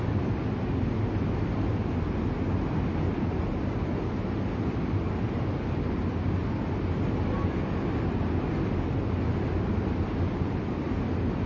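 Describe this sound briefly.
Artificial sheet-wave surf machine: a thin sheet of water pumped at speed up the padded riding surface, rushing loudly and steadily, with a low steady hum under it.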